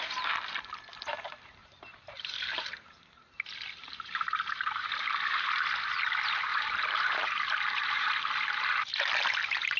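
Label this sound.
water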